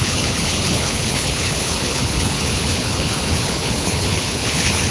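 Steady sizzling of sauce and boiled eggs simmering in a wide pan over a wood fire.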